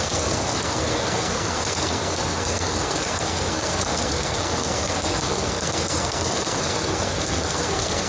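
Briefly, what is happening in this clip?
Steady gentle rain, a dense patter of individual drops that holds an even level throughout.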